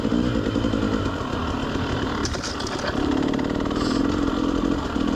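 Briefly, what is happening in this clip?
KTM 300 two-stroke enduro motorcycle engine running under way, its pitch rising and falling with the throttle.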